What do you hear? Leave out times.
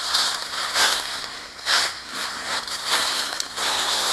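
Footsteps crunching through dry leaf litter and brush, with twigs crackling and plants rustling against the walker, in an uneven, irregular rhythm.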